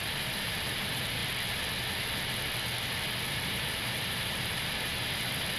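Steady rush of airflow and engine noise on an Airbus A321neo flight deck on final approach with the landing gear down.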